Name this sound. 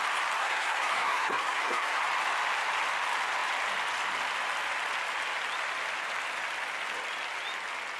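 applause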